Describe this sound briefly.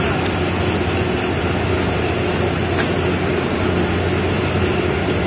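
Steady low engine drone from a large container ship and its assisting tugboats passing close by, a deep even hum with no breaks.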